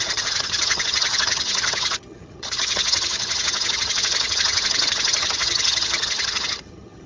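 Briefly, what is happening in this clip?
Scroll saw running, its reciprocating blade cutting through a small wooden figurine with a fast, rattling buzz.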